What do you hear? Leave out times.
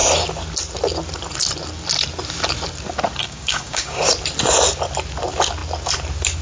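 Close-miked biting and chewing of a thick slab of pork belly, with many sharp, short crunches scattered through the chewing.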